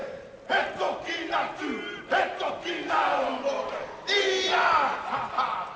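A large group of performers shouting battle cries together, in loud calls of a second or two with short breaks between them.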